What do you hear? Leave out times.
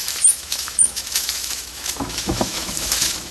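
Dry leaf litter crackling and rustling under a squirrel monkey moving on the forest floor.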